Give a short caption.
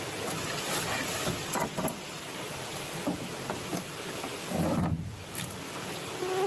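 Canoe lowered from a portager's shoulders into a shallow creek.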